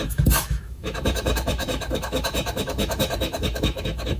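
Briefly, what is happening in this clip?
A coin scraping the coating off a scratch-off lottery ticket in rapid back-and-forth strokes.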